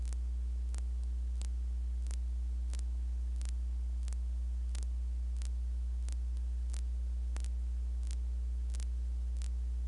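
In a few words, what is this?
film soundtrack noise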